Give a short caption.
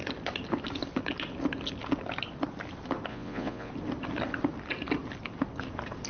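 Close-miked chewing of Kyoho grape jelly: wet, squishy mouth sounds with many sharp clicks and smacks.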